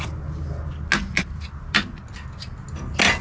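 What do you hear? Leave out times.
Scattered metallic clinks and taps of hand tools and parts on a Jeep Wrangler's front wheel hub and brake rotor as it is worked on.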